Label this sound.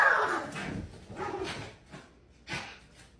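dog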